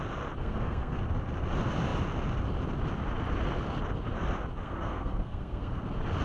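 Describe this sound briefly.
Strong wind buffeting the microphone, a steady rumbling rush, over choppy water lapping around a wading angler.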